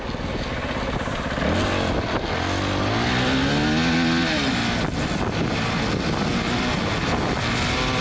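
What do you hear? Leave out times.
Honda CRF450RL's 450 cc single-cylinder four-stroke engine pulling hard at speed.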